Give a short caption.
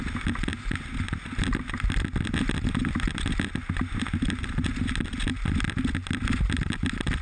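Mountain bike descending fast on a dirt trail: wind rushing over the onboard camera's microphone and tyres rumbling on the ground, with constant jolts and rattles as the bike goes over rough ground.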